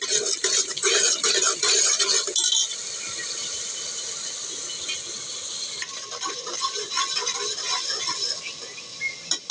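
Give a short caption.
Metal ladle stirring and scraping whole mung dal in masala in an aluminium pressure-cooker pot, clinking against the pot.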